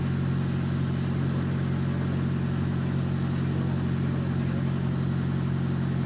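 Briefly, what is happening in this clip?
A parked Sysco delivery truck idling.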